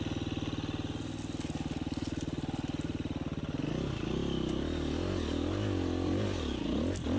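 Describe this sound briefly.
2019 KTM 350 EXC-F dirt bike's single-cylinder four-stroke engine running at low revs.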